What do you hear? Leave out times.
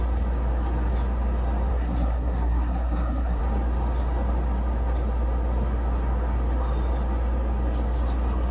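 Steady low hum of room tone.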